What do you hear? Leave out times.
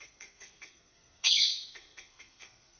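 Rose-ringed parakeet calling.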